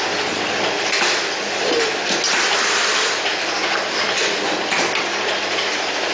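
Four-nozzle magnetic-pump filling machine running, its bottle conveyor and filling heads making a steady mechanical noise with sharp clicks and clacks at irregular intervals, about one a second.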